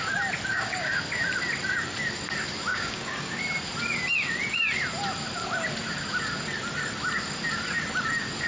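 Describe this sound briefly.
Outdoor ambience of birds chirping repeatedly in short bursts over a steady high-pitched insect whine.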